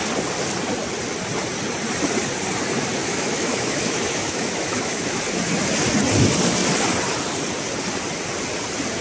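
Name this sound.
ocean waves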